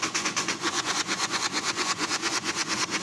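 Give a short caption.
Street traffic noise.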